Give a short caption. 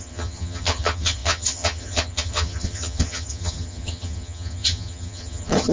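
Eating by hand from a steel plate: fingers mixing biryani rice on the metal plate and mouth chewing, heard as faint, scattered small clicks and smacks.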